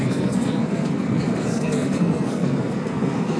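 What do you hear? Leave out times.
Steady low drone of road and engine noise inside a moving car's cabin.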